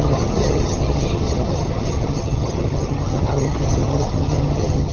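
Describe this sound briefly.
Tennis balls struck by racquets on an outdoor court.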